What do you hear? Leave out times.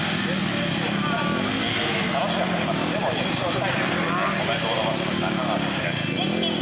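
Honda CBR600RR inline-four engine revving up and falling back again and again through tight turns.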